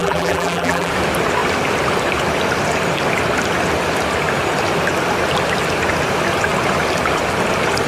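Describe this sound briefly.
Steady running water like a stream, an even rushing flow with no change.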